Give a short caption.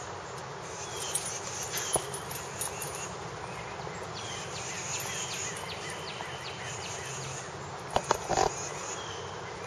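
Outdoor yard ambience: a steady faint hum of insects, broken by scattered short clicks and knocks.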